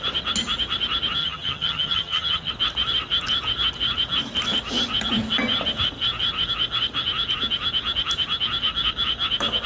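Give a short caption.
Frogs croaking in a steady, rapid pulsing chorus, with a few light clicks of chopsticks against dishes.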